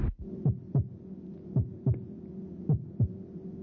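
Deep thumps in a heartbeat rhythm, a pair about every second, each dropping in pitch, over a low steady hum. Just after the start, a loud rushing noise cuts off.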